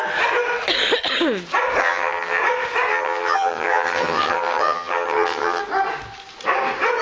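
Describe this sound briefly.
Several dogs barking and yipping over one another in a near-continuous chorus.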